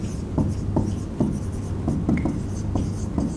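Dry-erase marker writing on a whiteboard: a faint run of short strokes as a word is written.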